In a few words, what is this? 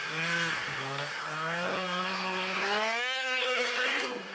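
snowmobile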